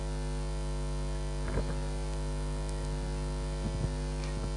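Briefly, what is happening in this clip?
Steady electrical mains hum with a stack of even overtones, coming through the church's microphone and loudspeaker system.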